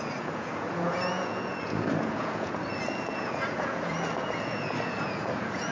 tondatei.de: hamburg, hafencity, museumshafen - museumshafen atmo
wasser, hafen, kai, schiffe, möwen